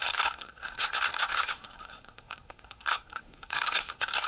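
Rubik's-brand 3x3 cube being turned quickly by hand, its plastic layers clicking and clacking in four quick bursts of turns with short pauses between.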